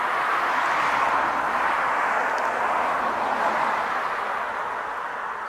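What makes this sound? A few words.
vehicle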